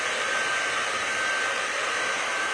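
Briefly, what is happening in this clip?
Hand-held hair dryer blowing steadily: an even rush of air with a thin whistle tone running through it. It is drying freshly applied relief texture paste on a tabletop.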